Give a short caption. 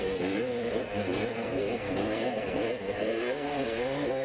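Dirt bike engine running close by, its pitch rising and falling over and over as the throttle opens and closes on a trail ride.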